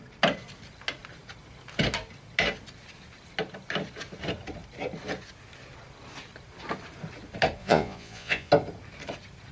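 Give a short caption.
Irregular metallic clinks, knocks and scrapes of a Classic Mini's rear drum brake being dismantled by hand: the brake shoes and their return springs being worked off the backplate.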